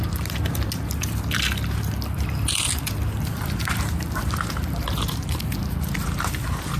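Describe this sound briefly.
Several cats eating wet food and dry kibble from a plate: steady chewing with scattered sharp clicks and crunches.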